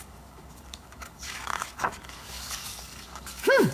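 A page of a hardcover picture book being turned by hand: a soft paper swish and rustle with a few small clicks about halfway through. Near the end comes a brief voice sound, a short falling hum.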